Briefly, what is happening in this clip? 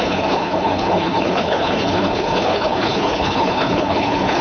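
Electric train with nose-suspended traction motors, heard from inside the cab.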